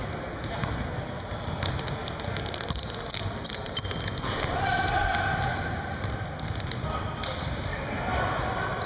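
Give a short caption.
Basketballs bouncing on a hardwood gym floor during play, with shouts and chatter from players and onlookers in a large, reverberant gym.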